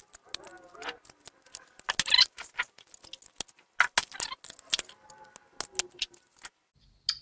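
Irregular light clicks and rattles of a laptop motherboard and its plastic chassis being handled as the board is lifted out and set down, stopping about six and a half seconds in.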